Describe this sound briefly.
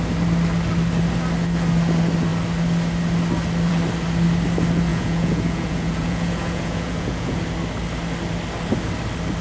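Motor vehicle running steadily under way.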